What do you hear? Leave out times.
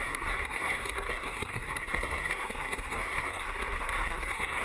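Carcross buggy's engine heard from a camera mounted on the car, revving up and down repeatedly as it is driven hard round a dirt track.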